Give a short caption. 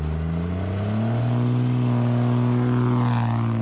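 5.9-litre inline-six 12-valve Cummins turbodiesel of a 1996 Dodge Ram 2500 driving, buried under heavy wind noise on an outside mirror-mounted camera.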